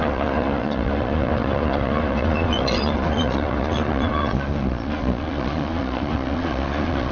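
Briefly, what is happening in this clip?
Zoomlion ZD160S-3 crawler bulldozer working: its diesel engine runs steadily, its note shifting now and then, while its steel tracks clatter and clank.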